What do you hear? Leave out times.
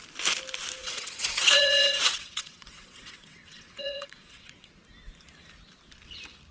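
Footsteps crunching through dry fallen leaves.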